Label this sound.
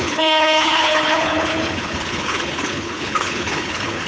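train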